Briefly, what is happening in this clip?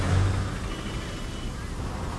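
Road traffic.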